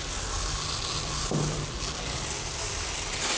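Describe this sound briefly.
Rice grains streaming from a swinging cone-shaped pendulum.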